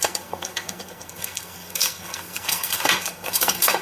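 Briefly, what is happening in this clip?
Irregular metal clicks and clinks of pliers gripping and working a hot metal spit fork loose from a roast chicken in a stainless steel roasting tray.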